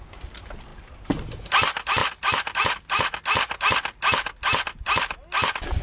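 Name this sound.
airsoft gun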